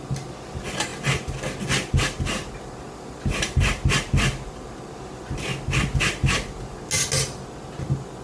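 Orange peel being grated on a metal rasp zester over a glass mixing bowl: short scraping strokes in quick runs with brief pauses, with the zester knocking against the bowl.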